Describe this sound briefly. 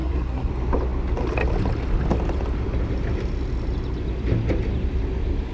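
Steady low rumble of wind and water on a kayak-mounted camera, with scattered clicks and knocks from the rod, reel and kayak hull as a hooked fish is fought.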